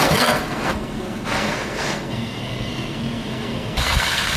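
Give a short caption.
Several bursts of scraping and rasping.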